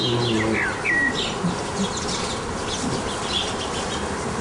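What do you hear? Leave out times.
Short, high, falling animal chirps and squeaks over a steady hiss.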